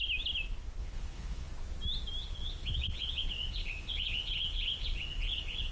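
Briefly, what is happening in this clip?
A small songbird sings two fast twittering phrases of quick falling notes.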